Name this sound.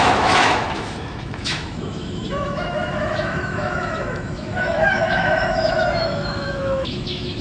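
rooster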